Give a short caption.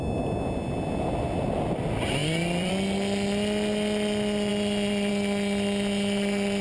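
A radio-controlled model plane's motor and propeller run at a steady whine.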